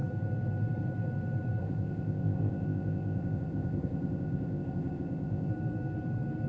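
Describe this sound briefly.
Steady engine drone of a Boeing 777 in flight heard from the cabin: a low rumble with a constant high whine of engine tones above it, unchanging throughout.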